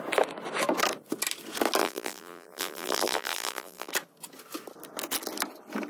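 Handling noise from a phone being pushed and rubbed through a tight cavity among fibreglass duct insulation and sheet metal: irregular crackling, scraping and rustling with sharp clicks and knocks throughout.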